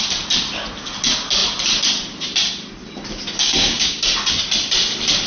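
Two pit bulls playing rough on a tiled floor: irregular sharp clicks and scrabbling from their claws on the tiles as they scuffle, with a heavier knock about three and a half seconds in.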